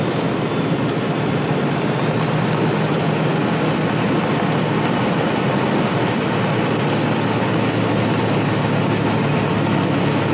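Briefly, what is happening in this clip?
Semi truck driving, heard from inside the cab: steady engine and road noise.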